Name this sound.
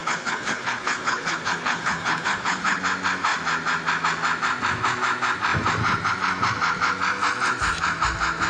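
steam locomotive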